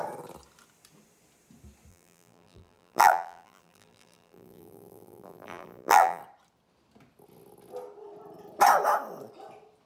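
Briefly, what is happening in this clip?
Dog barking.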